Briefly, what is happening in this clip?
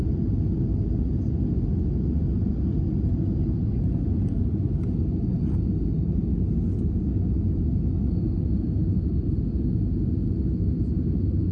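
Passenger airliner on its approach for landing: a steady, loud, low rumble with a faint high whine above it.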